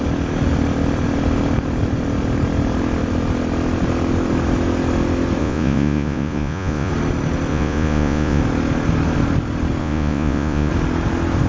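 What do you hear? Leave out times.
2004 Suzuki DR650's single-cylinder four-stroke engine, breathing through an aftermarket Dominator exhaust, running under way on the road as picked up by a helmet-mounted action camera's built-in mic. The engine note rises slowly and shifts in steps several times as the revs change.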